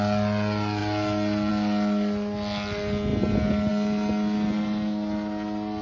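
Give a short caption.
Radio-controlled aerobatic plane's engine and propeller running.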